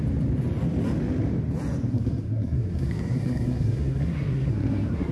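Loud engines of sport quad bikes and dirt bikes riding past in a group: a dense, steady low exhaust rumble.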